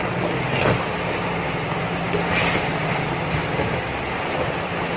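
A sheet of leather rustling and flapping briefly a few times as it is handled and spread flat on a table, over a steady background hum.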